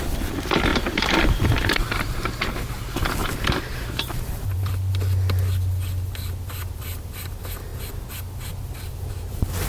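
Hands working a hose reel cart and a brass in-ground faucet: scraping and sharp knocks at first. From about halfway, faint, evenly spaced ticking follows as the hose coupling is worked onto the faucet, over a steady low hum.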